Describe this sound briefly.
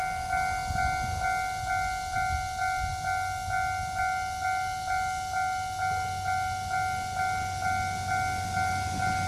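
Level-crossing warning bell dinging in a rapid, even pulse.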